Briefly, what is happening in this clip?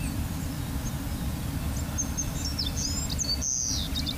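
Wild birds chirping and calling over a low, steady background rumble.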